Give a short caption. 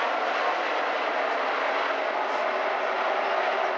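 A pack of dirt-track modified race cars running together at racing speed: a loud, steady engine noise from the whole field that holds level throughout.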